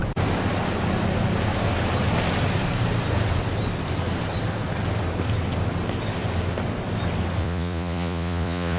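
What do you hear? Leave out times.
Engine hum from a distant motor under a steady outdoor hiss.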